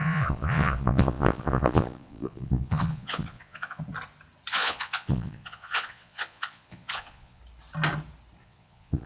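A Hot Wheels blister pack being torn open by hand: the plastic bubble crackles and the card rips in a run of sharp, irregular crackles, loudest about four and a half seconds in and again near the end.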